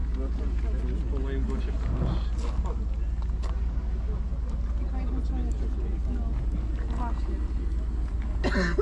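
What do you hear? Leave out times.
Indistinct voices over a steady low rumble.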